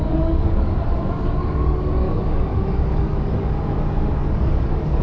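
MTR M-train electric multiple unit heard from inside a passenger car while moving through a station: a steady rumble of wheels and running gear, with a faint whine that slowly rises in pitch.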